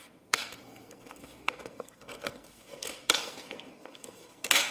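Plastic snap clips of a Dell E7440 laptop's screen bezel clicking into place as the bezel is pressed onto the lid: about five sharp clicks spread out, the loudest near the end.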